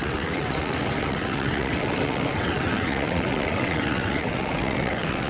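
Street traffic: vehicle engines and tyres passing close by in a steady, unbroken wash of noise.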